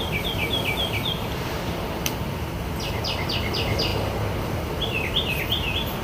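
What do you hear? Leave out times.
Small birds chirping in short bursts of quick, high notes, several times, over a steady low background of outdoor noise.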